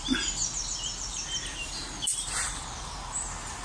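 Small songbird trilling, a high run of rapid repeated notes, against quiet woodland background. A little past halfway comes a single sharp click as a wire camping grill is handled.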